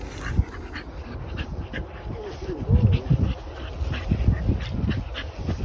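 A dog whining in short, bending calls, one about halfway through, over the steady rumble of wind on the microphone.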